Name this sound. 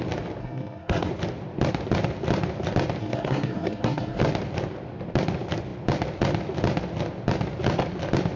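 fireworks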